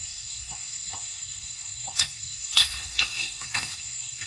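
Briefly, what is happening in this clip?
Blacksmith's hammer striking a golok blade on the anvil: scattered single sharp metallic knocks.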